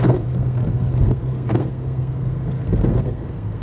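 Car engine hum and road noise heard from inside the cabin while driving on a rain-soaked street, with a swish from the windshield wipers about every second and a half.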